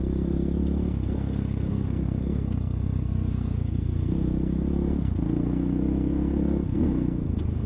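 Budget 250cc dirt bike engine running while being ridden, its pitch rising and falling several times as the throttle is opened and closed.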